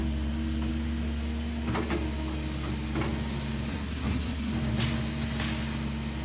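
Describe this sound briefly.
Cat excavator's diesel engine running steadily under load as it works.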